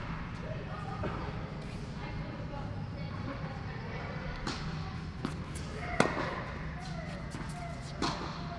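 A tennis rally: a ball struck by rackets and bouncing on the court, about five sharp pops at uneven spacing, the loudest near the middle. Voices chatter in the background of the large hall.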